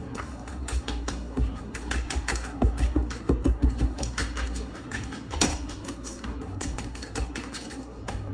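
Rapid, irregular clicking of a small kitchen knife's tip striking a wooden cutting board as raw duck is jabbed and trimmed, several clicks a second, thinning out near the end.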